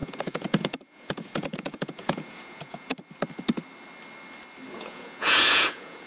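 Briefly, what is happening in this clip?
Rapid clicking of a laptop keyboard being typed on.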